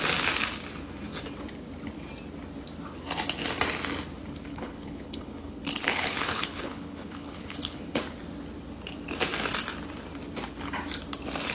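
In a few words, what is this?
chewing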